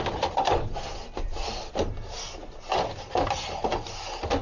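Irregular knocks and scraping as the MaxxFan roof vent's interior frame is handled and pushed into place in the wooden frame around the roof opening.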